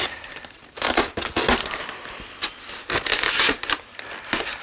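Packaging being handled: uneven rustling, scraping and a few sharp clicks and tearing sounds as parts are worked loose inside a styrofoam shipping box.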